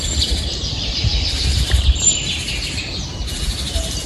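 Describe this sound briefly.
Woodland ambience of wild birds chirping.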